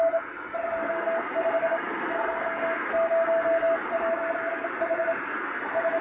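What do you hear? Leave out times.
Morse code (CW) on shortwave: a single steady tone keyed in dots and dashes, spelling out an English-text ship radiotelegram with the ship's name and call sign, a date and a hotel address. The signal sits in a bed of band-limited receiver hiss, and the noise and fading are added to simulate real shortwave reception.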